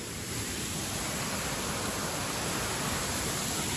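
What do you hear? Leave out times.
Waterfall cascading over a rock face: a steady, even rush of falling water.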